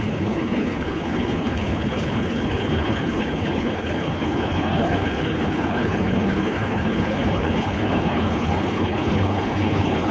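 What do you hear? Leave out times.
Los Angeles Metro light rail train pulling out of an underground station and running through the tunnel, heard from the front of the car. The running noise grows louder as it picks up speed.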